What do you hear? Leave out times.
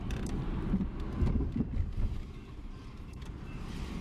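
Car cabin noise while driving: steady low engine, road and wind rumble.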